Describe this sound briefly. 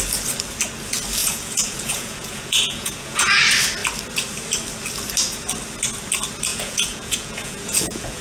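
Close-up mukbang eating sounds: lips smacking and sauce-coated squid or octopus squelching in plastic-gloved hands. They come as a string of sharp little wet clicks.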